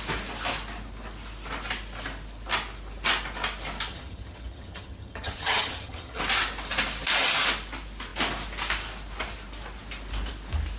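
Handling noises while fetching a sheet of paper: scattered short rustles and light knocks, with a longer, louder rustle about seven seconds in.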